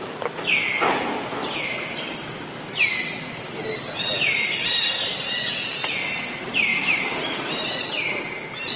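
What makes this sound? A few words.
animal calls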